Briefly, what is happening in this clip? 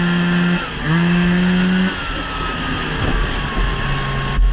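1971 Ski-Doo TNT 640 snowmobile's two-stroke twin engine running under way, its pitch climbing, holding and dropping again and again as the throttle is worked, over a steady rush of wind and track noise.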